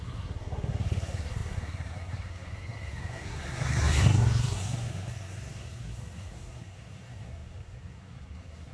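A motor vehicle passing by: engine rumble that grows louder, peaks about four seconds in, then fades away.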